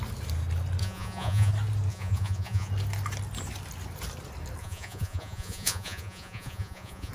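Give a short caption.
A pit bull-type dog chewing raw chicken leg quarters, bone and all: many short, irregular wet crunches and cracks.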